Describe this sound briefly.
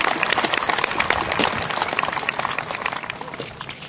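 Audience applauding.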